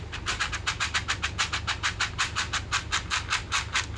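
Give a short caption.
A person making quick kissing clicks with the lips to call a cat.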